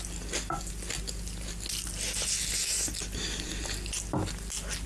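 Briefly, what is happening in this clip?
Close-miked biting and chewing of hot and spicy fried chicken wings: many short, wet crunching and smacking mouth sounds with sharp clicks, over a steady low electrical hum.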